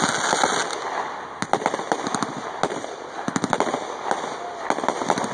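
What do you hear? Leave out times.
Aerial firework shells fired from mortars, bursting with sharp bangs.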